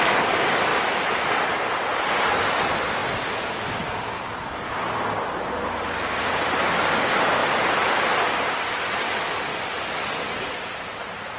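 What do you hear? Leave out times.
Small waves breaking and washing up on a sandy beach.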